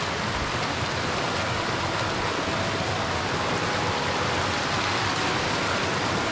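Shallow river rushing over rocks in small rapids, a steady rush of water.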